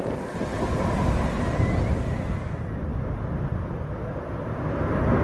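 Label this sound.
wind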